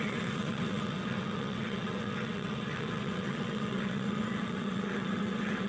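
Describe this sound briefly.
Boat engine idling steadily with a low hum.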